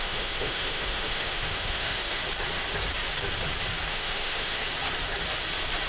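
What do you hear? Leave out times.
Food sizzling steadily in a frying pan as it is stirred with a wooden spatula, with a few faint scrapes of the spatula against the pan.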